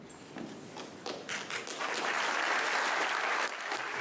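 Audience applauding, building up over the first two seconds and easing off slightly near the end.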